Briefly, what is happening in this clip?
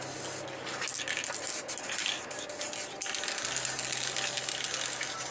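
Aerosol spray paint cans hissing in repeated bursts with short gaps between them, mixed with metallic clinks and clatter of the cans being handled.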